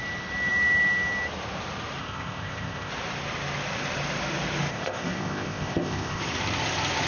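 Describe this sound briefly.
Hyundai Santa Fe's 3.3-litre GDi V6 idling with a steady low hum.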